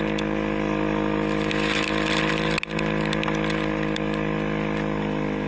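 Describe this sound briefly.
A snow-tracked ATV's engine running at a steady speed while riding.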